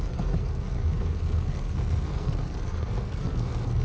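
Heavy rain drumming on a car's roof and windshield, heard from inside the cabin as a steady, loud hiss over the low rumble of the moving car.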